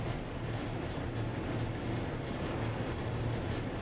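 1977 KONE inclined elevator cab travelling down its sloped shaft: a steady low hum with a few faint clicks.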